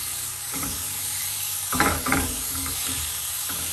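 Enoki mushrooms sizzling in butter in a frying pan while a spatula stirs them. The strokes scrape and rustle through the mushrooms about a second in and again at about two seconds.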